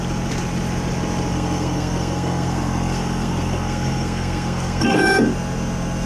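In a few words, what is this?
milling machine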